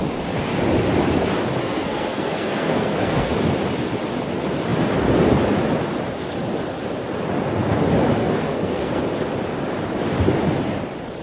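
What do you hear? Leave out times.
Ocean waves and wind.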